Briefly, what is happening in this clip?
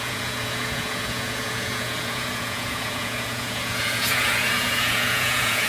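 Husky Storm central vacuum power unit running with a steady motor hum over a hiss of moving air.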